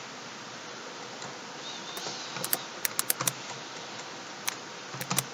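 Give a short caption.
Computer keyboard typing in several short bursts of keystrokes separated by pauses.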